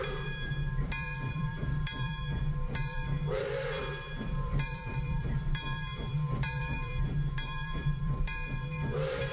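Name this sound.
steam whistle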